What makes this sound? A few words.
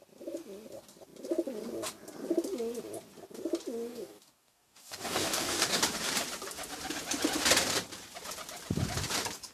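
pigeon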